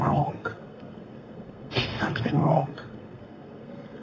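A man's voice saying two short phrases quietly, almost whispered, about two seconds apart, with faint hiss between them.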